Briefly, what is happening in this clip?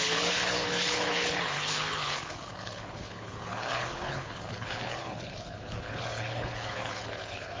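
Lifted mud-racing truck's engine revving up and down again and again as it drives the mud course on big tyres.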